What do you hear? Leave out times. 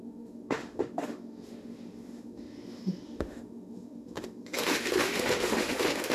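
Liquid poured into a cup or bottle, a tone that slowly rises in pitch as it fills, with a patter of small splashy ticks.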